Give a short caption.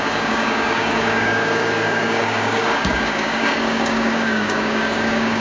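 Hoover Junior U1104 upright vacuum cleaner switched on.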